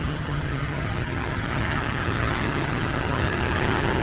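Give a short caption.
Steady road traffic noise.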